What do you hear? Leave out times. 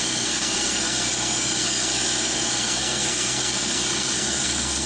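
Toyota Innova's 1KD four-cylinder turbodiesel under hard acceleration, with a loud, high turbo whistle.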